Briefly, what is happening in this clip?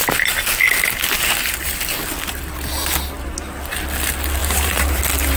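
Bubble wrap and a plastic bag crinkling and crackling as hands unwrap a parcel.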